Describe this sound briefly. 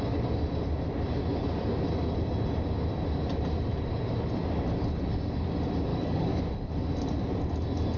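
Ferrovie Nord commuter train running at speed, heard from inside the carriage: a steady rumble of wheels on rail.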